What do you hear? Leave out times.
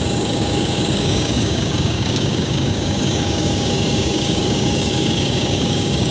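Airbus A320-200 jet engines at takeoff thrust: a steady whine as the airliner rolls down the runway.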